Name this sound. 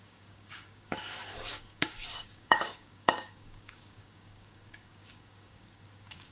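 spatula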